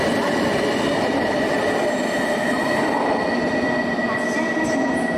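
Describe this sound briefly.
An E2 series Shinkansen train pulling out and accelerating, its traction motors giving a whine of several tones that rise steadily in pitch as it gathers speed.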